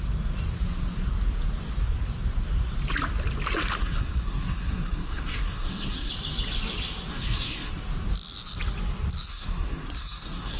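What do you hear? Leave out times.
Riverbank ambience: a steady low rumble with birds chirping on and off.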